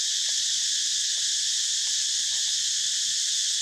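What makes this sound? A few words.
insects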